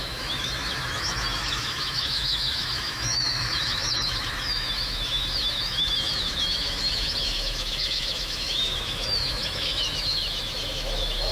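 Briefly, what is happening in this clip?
Many small birds chirping and chattering at once, a dense run of quick, high overlapping chirps over a steady low rumble.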